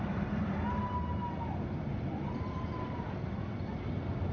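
Zamperla motorbike coaster train running along its steel track with a steady rumble. A high tone rises and falls three times, about a second and a half apart, like a siren.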